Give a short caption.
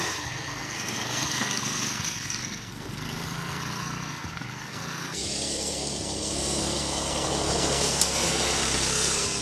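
Small engine of a 1990s Murray Kilowatt go-kart running as the kart is driven at speed over dirt.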